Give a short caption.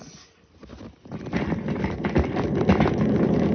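Handling noise from a handheld phone's microphone as it is carried: soft bumps and rustles.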